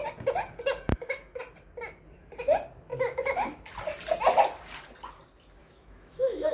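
A toddler laughing in a quick run of short bursts while splashing in a small inflatable paddling pool, with a louder splash of water about four seconds in.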